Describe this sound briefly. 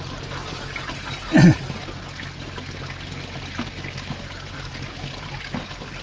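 Water trickling steadily.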